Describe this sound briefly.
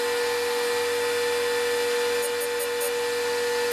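Table saw motor running steadily, spinning a 6-inch diamond lap wheel with a constant hum, while the carbide teeth of a circular saw blade are lightly ground against it, heard as a few faint high ticking clusters.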